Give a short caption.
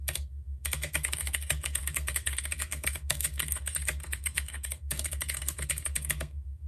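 Fast continuous typing on a Womier K66 hot-swap mechanical keyboard with unlubed Gateron Blue clicky switches: a dense clatter of key clicks.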